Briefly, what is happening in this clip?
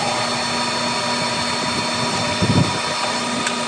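Metal lathe motor and spindle running, sped up to double speed.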